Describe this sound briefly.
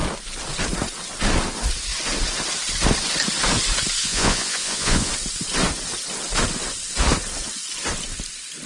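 Footsteps crunching in snow and ice, a quick irregular series of crackly steps.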